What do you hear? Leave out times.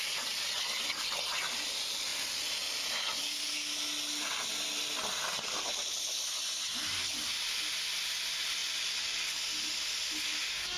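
CNC plasma cutter's torch hissing steadily as its arc cuts steel plate, with a few sharp clicks.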